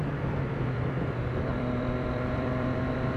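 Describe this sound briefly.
Motorcycle engine under way.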